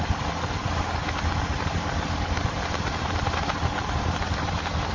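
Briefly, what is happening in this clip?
Bajaj commuter motorcycle's single-cylinder engine running steadily at cruising speed, with wind and road noise.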